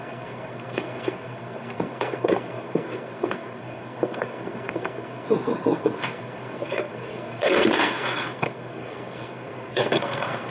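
Small plastic clicks and knocks from a grind-and-brew coffee maker's lid and parts being handled and fitted, with two louder, longer clattering bursts later on.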